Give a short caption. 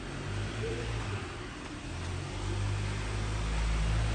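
Motor vehicle engine running steadily.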